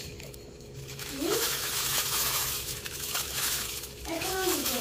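Disposable plastic glove crinkling and dry breadcrumbs crunching as a chicken breast is pressed and turned in a bowl of crumbs.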